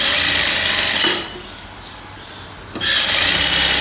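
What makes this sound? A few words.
sewing machine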